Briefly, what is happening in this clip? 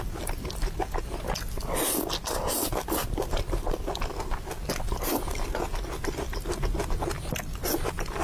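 Close-miked eating: wet chewing and mouth smacks of someone eating soft rice with scrambled egg and tomato. There are many small clicks and a number of louder, sharper smacks, and now and then chopsticks scrape against a bowl.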